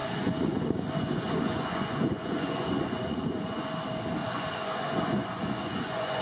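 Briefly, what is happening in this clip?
Boeing 787-8 airliner's turbofan engines at climb power just after takeoff: a steady jet roar with a held whine. Gusts of wind rumble on the microphone.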